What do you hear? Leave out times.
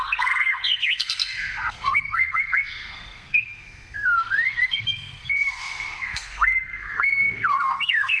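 White-rumped shama singing in rapid, varied phrases: whistled notes sweeping up and down, broken by short harsh clicks and rattles (the 'kretekan' rattle used to provoke rival shamas), with a few brief pauses.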